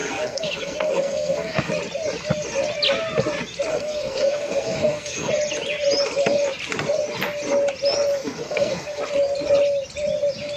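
Water buffalo being milked by hand into a metal pail: a quick steady rhythm of short squirts, about three a second, each with a brief ringing note.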